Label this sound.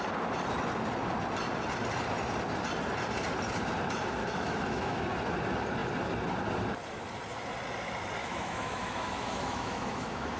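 tram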